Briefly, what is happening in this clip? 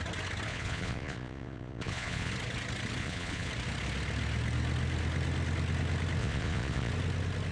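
Aircraft piston engine starting.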